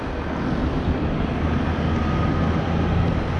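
Steady low engine rumble of road traffic with outdoor hiss, growing louder through the middle and easing a little near the end.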